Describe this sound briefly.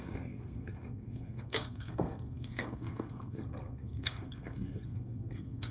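A person chewing and biting breaded fish sticks close to the microphone, with scattered sharp crunches and clicks.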